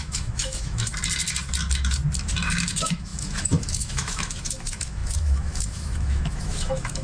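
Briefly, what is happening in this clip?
Hand tools clicking and clinking against metal parts on a Mitsubishi 4G63 engine as bolts are worked on.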